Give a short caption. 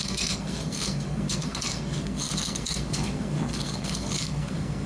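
Small scissors snipping through felt: short, irregular snips in clusters.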